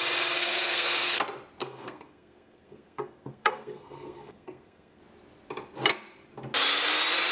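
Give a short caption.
Evolution S355CPSL cold-cut metal chop saw with an 80-tooth aluminium blade cutting aluminium bar.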